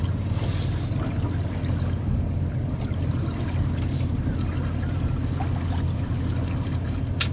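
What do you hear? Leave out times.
Steady low drone of a motorboat engine, with scattered small clicks and taps over it.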